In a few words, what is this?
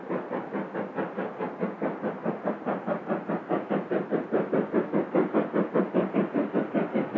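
steam locomotive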